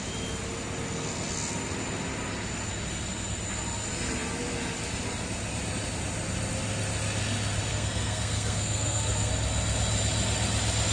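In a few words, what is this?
diesel locomotive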